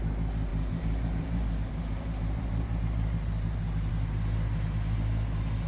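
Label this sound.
car engine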